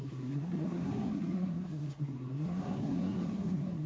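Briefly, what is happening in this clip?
Infiniti FX50S V8 with an iXsound active exhaust sound system playing its AMG sound profile through the exhaust speakers.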